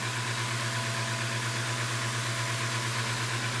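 A steady low hum with an even hiss, an unchanging background drone that carries on under the speech before and after.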